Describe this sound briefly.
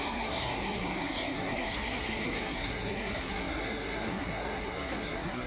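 Twin WCAG-1 electric locomotives passing slowly at arrival, with a steady running noise and a faint high whine.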